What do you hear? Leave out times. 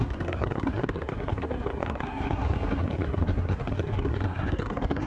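Fireworks crackling densely and without a break over a steady low rumble, as ground-level fountains and mines shower sparks.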